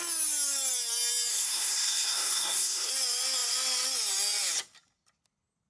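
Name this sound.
die grinder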